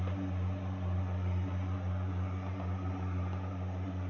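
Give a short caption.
Blue canister vacuum cleaner running steadily as its floor nozzle is pushed over a rug: a loud motor drone with a deep hum and a high hiss.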